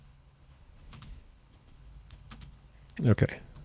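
Computer keyboard typing: a few faint, scattered keystrokes.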